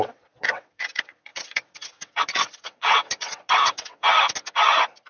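A spanner being worked on the bolts that fasten a saildrive to a marine engine, making a quick run of short metallic clicking strokes, about two or three a second.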